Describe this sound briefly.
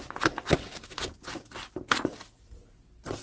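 Old book-page paper rustling and crinkling as it is handled and flattened.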